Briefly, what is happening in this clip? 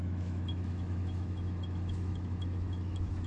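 An engine running steadily at a constant speed, with occasional light clicks over it.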